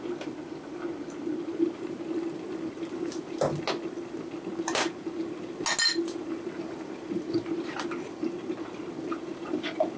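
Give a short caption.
Kitchen handling sounds at the stove: scattered sharp clinks and knocks of a glass jar, glass bowl and metal saucepan as cream is poured into the pot and seasoning added.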